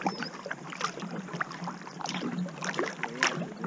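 Kayak paddle strokes in calm river water: the blade dipping in, with drips and small splashes coming in quick, uneven plinks.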